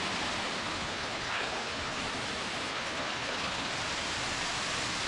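Small jungle waterfall cascading over rocks: a steady, even rush of falling water.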